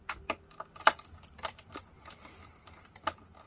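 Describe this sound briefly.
Small precision screwdriver turning the tiny screw that holds an M.2 Wi-Fi card to a motherboard: faint, irregular light clicks and ticks as the bit works in the screw head.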